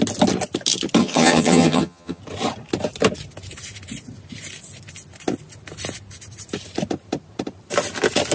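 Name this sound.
plastic bag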